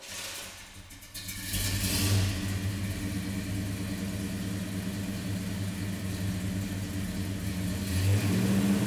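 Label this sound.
car engine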